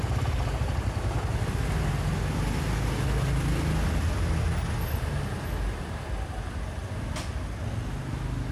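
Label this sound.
truck engine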